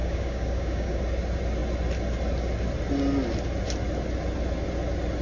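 Steady low rumble of a semi-truck's idling diesel engine heard inside the cab, with a few faint clicks about one and a half and three and a half seconds in.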